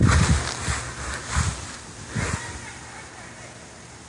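Soft low footsteps, with a little rustle, of a person walking backwards while filming. There are about four of them, less than a second apart, fading out by about three seconds in.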